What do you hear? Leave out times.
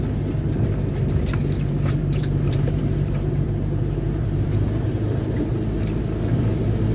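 Car engine and tyres on a wet road heard from inside the cabin while driving slowly, a steady low hum whose pitch shifts a few times.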